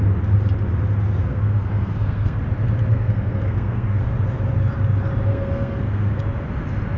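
Steady low rumble of road traffic, with a faint hum that comes in about two and a half seconds in and rises slightly in pitch.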